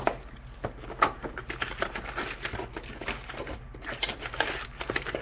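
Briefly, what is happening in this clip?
Trading-card packs being crinkled, torn open and the cards handled: an irregular run of small crinkles, rips and clicks.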